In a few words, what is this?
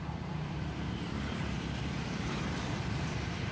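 traffic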